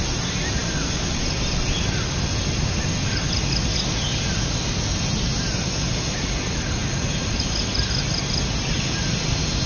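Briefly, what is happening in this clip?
Rural outdoor ambience.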